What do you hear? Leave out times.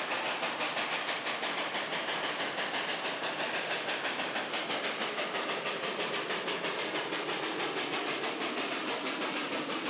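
Western Maryland 2-8-0 steam locomotive No. 734 working under load with a freight train.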